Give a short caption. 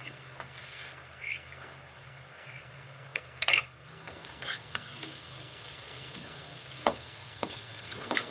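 Onion and ghee masala with whole boiled tomatoes sizzling in a metal karahi, a metal spoon stirring and scraping the pan with scattered sharp clinks.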